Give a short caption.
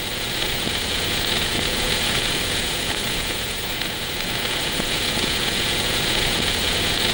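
Steady hiss with scattered faint clicks and crackle, the surface noise of an old record.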